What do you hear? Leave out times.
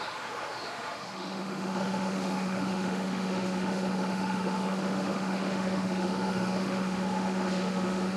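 Short bird chirps over soft outdoor background noise.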